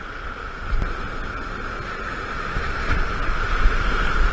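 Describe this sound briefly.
Whitewater rapids rushing and splashing around a plastic whitewater kayak, with water slapping the hull and paddle strokes, heard from a camera mounted on the boat.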